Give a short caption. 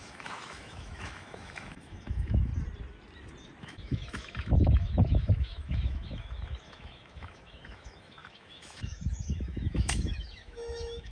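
Small birds chirping in the scrub.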